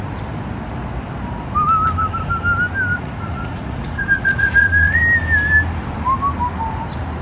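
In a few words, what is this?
whistling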